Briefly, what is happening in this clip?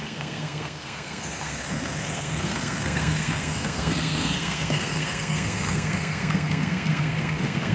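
Model steam locomotives running round the track: a steady motor hum with wheels running on the rails.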